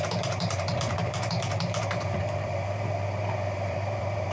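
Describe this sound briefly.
Typing on a computer keyboard.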